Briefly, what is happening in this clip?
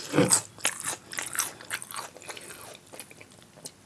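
Close-miked chewing of a mouthful of rice, dal and masala baingan.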